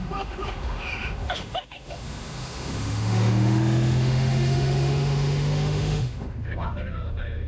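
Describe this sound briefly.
Mercury Marauder's 4.6-litre 32-valve V8 at full throttle, heard from inside the cabin.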